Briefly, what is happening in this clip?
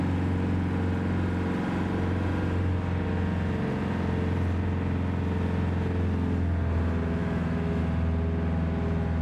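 An engine running steadily with a strong low hum.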